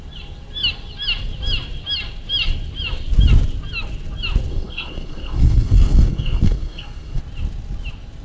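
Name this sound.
bird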